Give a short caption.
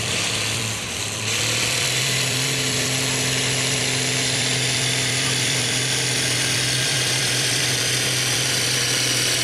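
Farm tractor engine pulling the sled at a tractor pull.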